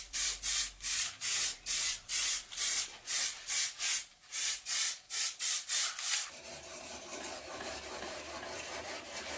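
Rapid short bursts of spray, about three a second, as a finish is sprayed onto a wooden knife handle. About six and a half seconds in they give way to a steady rubbing of a sharpening stone drawn along a steel blade.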